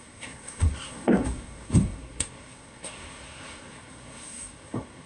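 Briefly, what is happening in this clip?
Dull thumps in a small room from a boy moving about and playing with a football: a cluster of three.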